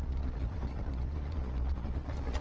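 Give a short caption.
Steady low rumble of a vehicle driving on a rough road, heard from inside the car, with scattered ticks of raindrops hitting it.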